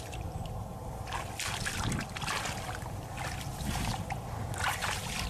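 Bare feet wading through ankle-deep water and wet grass in a flooded rice paddy: irregular splashing, sloshing steps.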